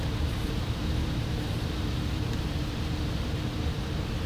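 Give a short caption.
Steady hiss with a low rumble and a faint hum: the static of a broken-up live feed.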